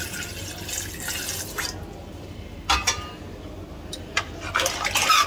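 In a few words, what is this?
pouring liquid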